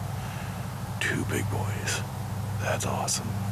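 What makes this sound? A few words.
whispering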